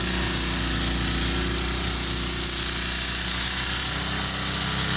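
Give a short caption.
Tecumseh-powered MTD snowblower engine running steadily under load in heavy wet snow.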